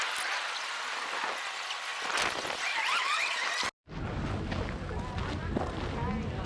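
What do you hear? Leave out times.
Outdoor park background of distant voices, with short high chirps and squeals and a few brief sharp sounds.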